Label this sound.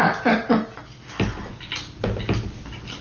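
laughter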